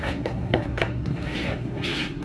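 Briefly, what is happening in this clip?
A utensil stirring cornbread batter mixed with corn in a bowl.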